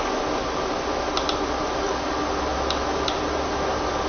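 A few faint computer mouse clicks, in two pairs about a second and a half apart, over a steady low hum.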